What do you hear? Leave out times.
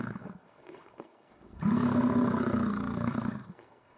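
An ox lowing.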